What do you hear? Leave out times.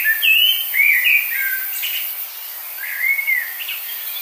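Several small birds chirping and twittering, a busy stream of short calls and quick rising and falling notes that comes and goes in loudness.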